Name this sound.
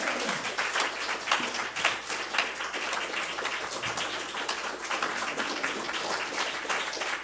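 applause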